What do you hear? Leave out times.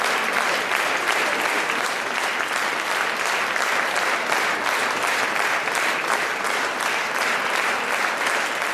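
A large theatre audience applauding steadily.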